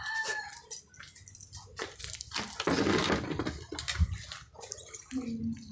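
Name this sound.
rooster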